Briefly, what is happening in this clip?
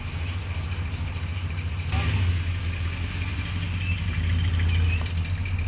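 A large old car's engine idling with a steady low rumble.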